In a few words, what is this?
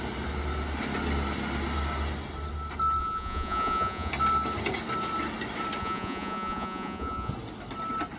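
backhoe loader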